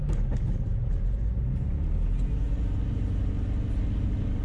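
Sling 4's Rotax 914 Turbo aircraft engine running on the ground just after start-up, its pitch rising about one and a half seconds in.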